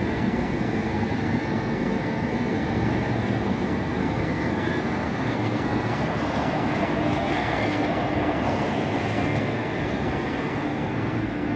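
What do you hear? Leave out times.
WAP-4 electric locomotive and its passenger coaches rolling past close by as the express pulls into the station: a steady rumble of wheels on rail.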